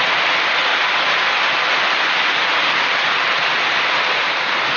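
Model freight trains' wheels rolling along the layout's track, a steady even rushing hiss.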